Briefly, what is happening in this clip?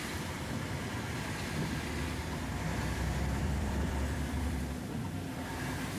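Slow truck traffic on a wet, hail-covered road.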